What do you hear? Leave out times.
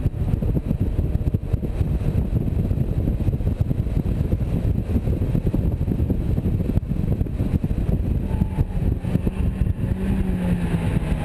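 Open-top Mazda MX-5 roadster driven on a race circuit: engine running under heavy wind rush through the open cockpit.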